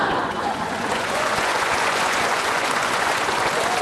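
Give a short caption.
Studio audience applauding.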